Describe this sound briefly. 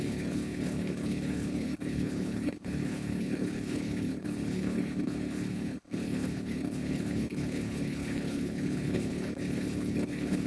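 A small engine driving a water pump, running steadily at one even speed. It powers the jet of water that drills the well.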